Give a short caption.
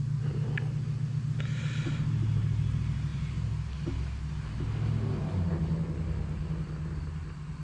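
A low, steady engine-like rumble, a motor running somewhere near, shifting slightly in pitch a couple of times, with a few faint clicks over it.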